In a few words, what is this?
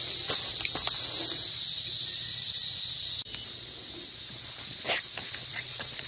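insects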